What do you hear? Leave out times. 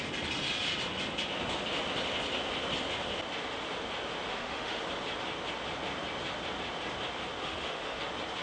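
Belt-driven circular saw mill powered by steam, running steadily.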